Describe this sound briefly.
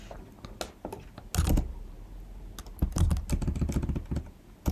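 Typing on a computer keyboard.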